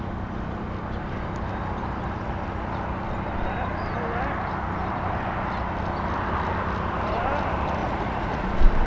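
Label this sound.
voices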